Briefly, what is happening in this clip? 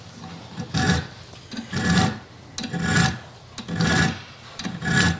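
Auger bit file stroking across the cutting lip of a steel auger bit clamped in a vise, sharpening it.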